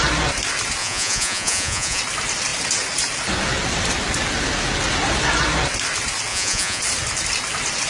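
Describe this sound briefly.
Steady rain falling on hard, wet ground, an even hiss of drops.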